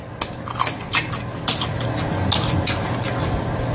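Close-up eating sounds: irregular sharp wet clicks and smacks of mouth smacking and fingers picking at pig's feet.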